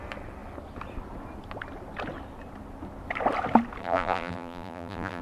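Light water lapping and dribbling, then a hooked panfish thrashing and splashing at the surface for about a second, starting some three seconds in.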